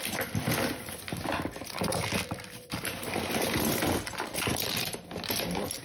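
A heap of costume jewellery (metal chains, beads and pearls) being tipped out and spread by hand on a cloth-covered table, clinking and rattling irregularly, with louder clatters about one and a half, three and a half and four and a half seconds in.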